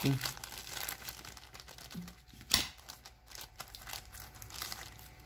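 Thin clear plastic zip-lock bag crinkling as fingers pull it open and handle it, in a run of irregular rustles, with one sharp snap about three seconds in.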